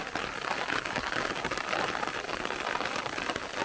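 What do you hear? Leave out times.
Light rain falling steadily, a constant patter of many small drops.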